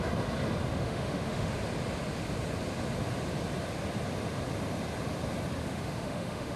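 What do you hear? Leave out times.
Ocean surf breaking and washing over a rocky shore, a continuous rushing roar of waves and foam.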